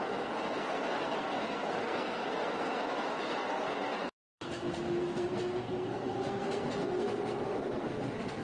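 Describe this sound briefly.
Electric commuter trains on the JR Sobu Line.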